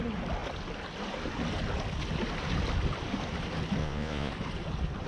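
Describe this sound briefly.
Wind buffeting the microphone over seawater lapping and small waves splashing against the rocks at the foot of a sea cliff, with a couple of brief louder splashes.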